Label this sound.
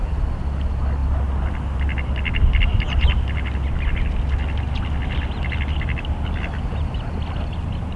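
duck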